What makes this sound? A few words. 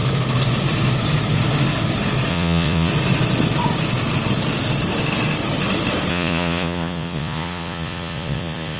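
excavator engine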